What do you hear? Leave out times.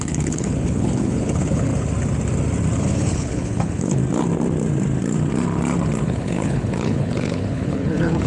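Motorcycle engines running as a group of motorcycles rides off together. The engine note rises and falls several times with acceleration and gear changes.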